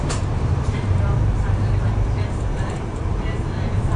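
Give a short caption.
Double-decker bus running on the road, heard from inside on the upper deck.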